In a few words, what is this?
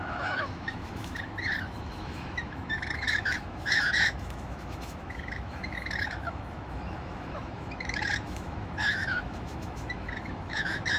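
lorikeet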